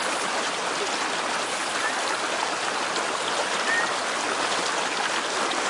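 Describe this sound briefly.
Small mountain stream flowing and splashing over a low rocky cascade, a steady rush of water.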